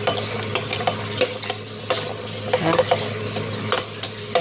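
Light, irregular clicks and taps of bowls and chopped celery and olives as they are tipped from a clear bowl into a glass salad bowl, over a steady low hum.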